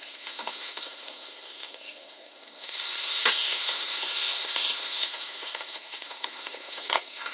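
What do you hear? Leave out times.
Oil sizzling in a nonstick wok as garlic, vegetables and chicken are stir-fried, with scattered sharp knocks of a wooden spatula against the pan.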